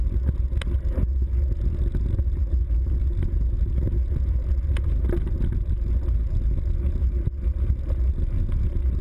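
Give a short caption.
Steady low rumble of a vehicle travelling along a grassy forest track, heard through a camera mounted on the vehicle, with wind on the microphone and occasional knocks as it goes over bumps.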